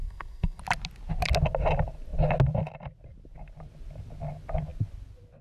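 Pond water splashing and sloshing close to the microphone at the water's surface, with sharp knocks and splashes about a half and two seconds in, then quieter once the camera is underwater.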